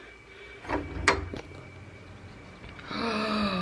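Iron latch on a pair of wooden shutter doors clicking open, with a low knock and a sharp click about a second in as the doors are pushed out. Near the end comes a woman's drawn-out, wondering "ooh".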